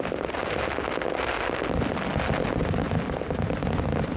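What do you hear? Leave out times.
Aerial fireworks display: a dense, continuous barrage of shell bursts and crackling.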